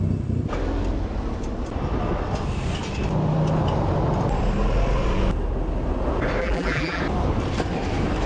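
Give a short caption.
Wind buffeting and street traffic picked up by a bicycle rider's action camera while riding through town, with the sound changing abruptly several times as short clips are cut together.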